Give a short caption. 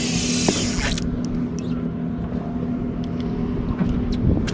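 Steady hum of the boat's motor.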